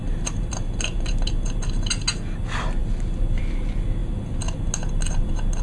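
Pointed clay cleanup tool scratching excess dried Glassline glass paint off a glass surface: short, irregular little scrapes and ticks.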